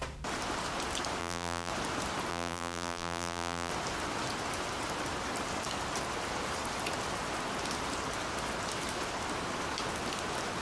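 Steady rain starting suddenly about half a second in, with scattered drops ticking on window glass.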